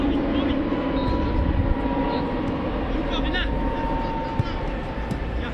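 Steady outdoor background rumble with faint distant voices and a few short high chirps.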